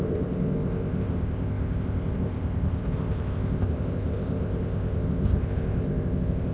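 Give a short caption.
Route bus's diesel engine and cabin noise heard from inside the bus.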